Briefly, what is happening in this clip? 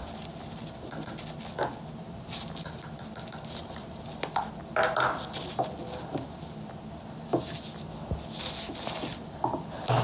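Scattered light clicks, taps and rustles of small plastic toy pieces and a little cardboard box being handled on a wooden table.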